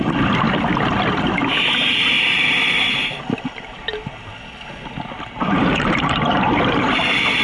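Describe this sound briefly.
Scuba diver breathing through a regulator underwater.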